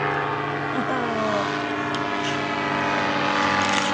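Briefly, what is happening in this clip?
Paramotor engine and propeller running steadily in flight overhead, a steady hum made of several even pitched tones.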